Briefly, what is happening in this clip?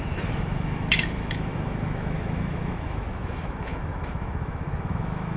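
Steady background rumble with a handful of sharp clicks and taps from hand tools being handled.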